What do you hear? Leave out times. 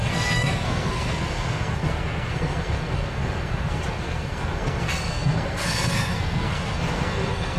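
Freight cars rolling past on the rails: a steady low rumble of steel wheels with clickety-clack over the rail joints. Several brief high wheel squeals cut in.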